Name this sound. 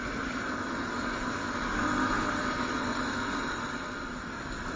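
motorcycle engine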